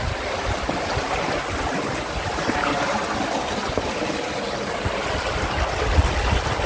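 Steady rush of a flooded river running over rock slabs, with uneven low buffeting of wind on the microphone.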